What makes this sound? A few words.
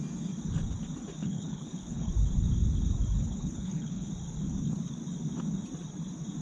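insects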